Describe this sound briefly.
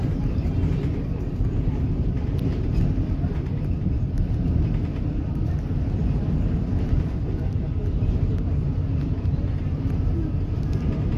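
Inside a Volvo B290R city bus under way: a steady low rumble of engine and road, with short clicks and rattles from the body.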